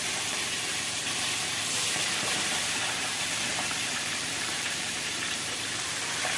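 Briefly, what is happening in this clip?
Pieces of snakehead fish frying in hot oil in a wok: a steady, loud sizzle.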